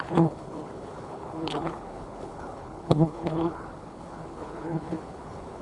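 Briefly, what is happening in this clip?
A swarm of wild honey bees buzzing steadily around their nest while being smoked with a coconut-husk torch. A few sharp clicks break through the hum.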